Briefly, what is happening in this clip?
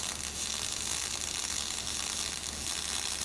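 Steady hiss over a low mains hum, with no other sound: the background noise of an old analog videotape soundtrack.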